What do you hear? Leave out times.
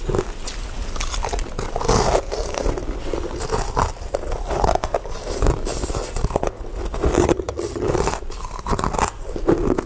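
Close-miked crunching and chewing of a mouthful of crunchy, grainy purple sweet food, with rapid, continuous crisp crunches.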